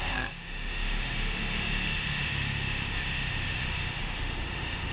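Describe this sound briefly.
Dirt bike engines revving, their pitch rising and falling over and over, over a continuous engine noise.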